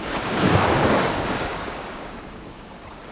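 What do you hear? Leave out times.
Sea waves washing in.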